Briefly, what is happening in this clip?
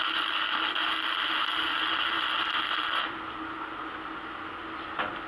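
Electric arc welding.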